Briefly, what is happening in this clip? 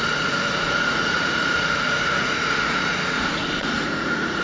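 Motorboat engine running steadily at speed with a constant whine, over the rush of water and spray from the wake.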